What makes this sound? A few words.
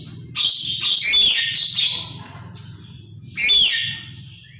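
parrot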